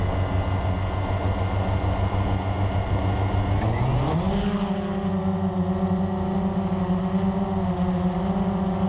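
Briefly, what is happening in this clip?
Drone's motors and propellers heard close up from the camera hanging beneath it: running at a low speed.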